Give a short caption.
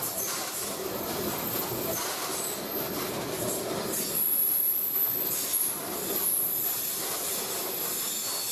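Loaded JNA ballast wagons of a freight engineering train rolling past on jointed track, wheels rumbling and clattering with a thin, high-pitched squeal from the wheels.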